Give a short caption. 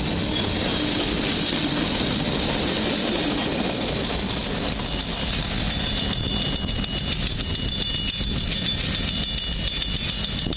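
Freight train cars rolling past at close range: steel wheels clicking over the rail joints with a steady heavy rumble.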